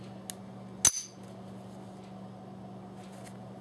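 Browning Buck Mark .22 pistol's steel action working on the empty gun: a small click, then a single sharp metallic snap with a brief rattle just after it, about a second in.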